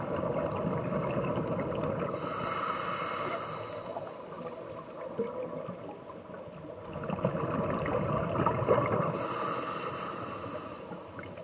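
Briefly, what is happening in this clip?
Scuba regulator breathing underwater.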